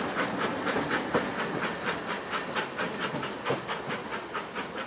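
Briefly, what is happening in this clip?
Carriages of a 3 ft narrow-gauge steam train rolling past, their wheels clicking rhythmically over the rail joints with a hiss beneath. The sound fades steadily as the train draws away.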